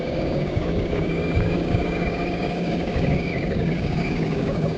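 Electric motor and gearbox of an RC scale crawler running steadily under load, a low hum with a higher whine over rough noise.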